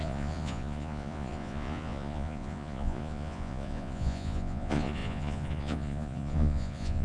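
Wind buffeting the microphone over water lapping against a drifting flats skiff's hull, with a few sharp knocks about four and a half to six and a half seconds in.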